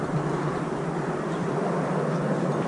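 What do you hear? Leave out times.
Steady outdoor background noise with a constant low hum and a few faint clicks.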